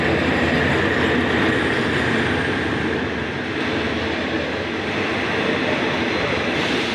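Diesel-hauled passenger train pulling into the station: the locomotive passes close by, loudest about half a second in, then the passenger coaches roll past steadily on the rails.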